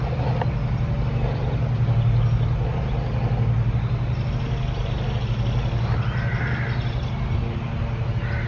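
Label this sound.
crow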